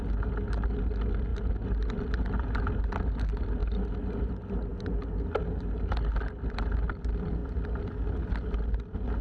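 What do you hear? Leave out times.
Strong wind buffeting the microphone of a camera on a moving bicycle, a constant deep rumble, with frequent sharp ticks throughout.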